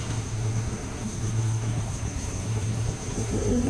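Steady low hum with a faint, rapid, evenly pulsing high note over it. Near the end, a person's voice comes in, wavering up and down in pitch.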